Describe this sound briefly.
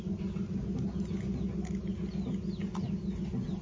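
A steady low drone, like a motor running, with a few faint short clicks from hands opening an eggshell and peeling a banana with a knife.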